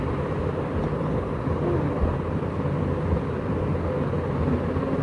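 Steady low background hum of room noise, with faint distant voices now and then.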